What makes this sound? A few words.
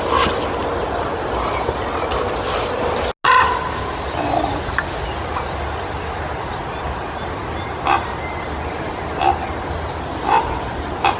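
raven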